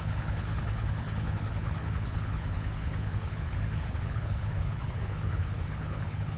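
Helicopter running steadily with a low, unchanging mechanical drone from its rotor and engine.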